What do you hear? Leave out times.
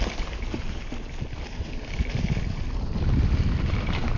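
Wind buffeting the microphone.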